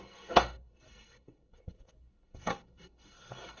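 Handling noise from gloved hands at a table: a sharp knock about half a second in, the loudest sound, another knock near three seconds, and rustling between them.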